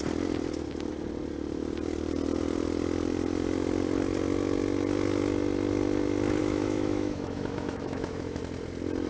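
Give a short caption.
Dirt bike engine under way.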